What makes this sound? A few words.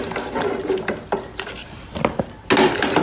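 food splash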